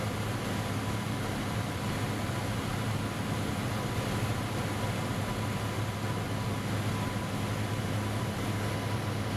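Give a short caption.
Pilatus PC-6 Porter's engine and propeller running steadily in flight, heard inside the cabin: a constant low hum with a thin steady high tone over airflow hiss.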